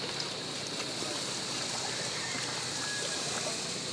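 Steady wash of water against a small wooden outrigger boat moving through shallow seawater.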